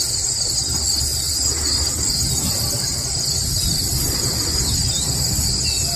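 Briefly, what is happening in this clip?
Steady, high-pitched chorus of insects singing, with a low rumble underneath.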